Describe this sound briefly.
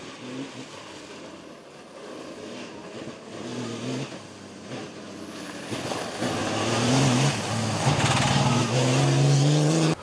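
Turbodiesel rally-raid off-road racer driving hard on dirt and gravel, its engine pitch rising and falling with the throttle and gear changes, in several short takes that cut off abruptly.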